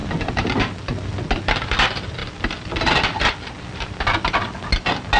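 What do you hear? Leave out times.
Dishes and plates clattering and clinking as they are washed and handled at a kitchen sink.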